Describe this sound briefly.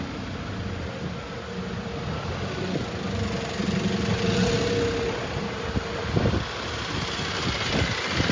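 City buses running in street traffic, engines pulling past.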